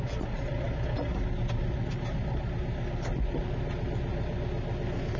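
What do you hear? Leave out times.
Tractor engine running steadily at low revs, with a few light knocks over the top.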